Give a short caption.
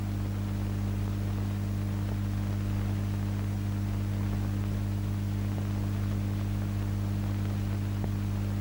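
Steady electrical hum with a constant hiss underneath, the background noise of an old film soundtrack with no other sound on it.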